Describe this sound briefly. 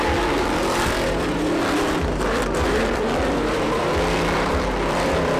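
Pickup truck engines revving hard and repeatedly, the pitch rising and falling without a break, as the trucks spin donuts in a burnout pit with their rear tyres spinning.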